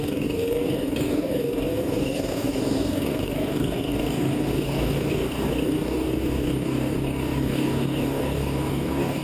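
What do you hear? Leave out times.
Small go-kart engine heard from on board the kart, running continuously, its pitch rising and falling again and again as the kart speeds up and slows around the track.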